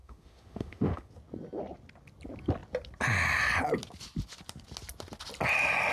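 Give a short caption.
A man gulping down a drink.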